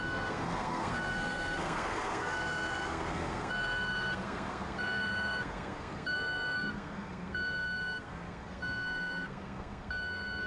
Funchal, Rua Do Visconde De Anadia - crosswalk lights
walking around the intersection and chasing intertwining streetlight sound signals.